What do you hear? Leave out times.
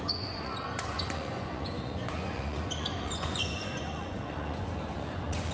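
Badminton rackets hitting shuttlecocks in a rally, short sharp hits at irregular intervals, in a large indoor hall, with voices talking in the background.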